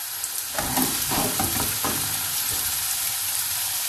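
Diced potatoes sizzling steadily as they fry in hot olive oil in a pan. There is a short stretch of louder clattering and handling of the pan from about one to two seconds in.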